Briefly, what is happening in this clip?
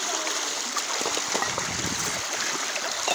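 Fast brown floodwater rushing and splashing against loose bricks and rubble at the broken edge of a road.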